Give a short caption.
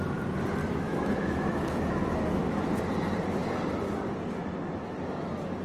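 A recorded sound piece playing over speakers.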